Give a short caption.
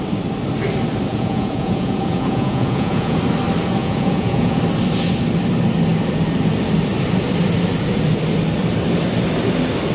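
Passenger train pulling into a station platform: a steady rumble of wheels on rails that grows louder as the cars come alongside.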